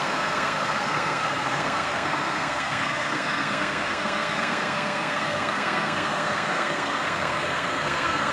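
Steady diesel-engine running noise with a strong hiss, even in level throughout.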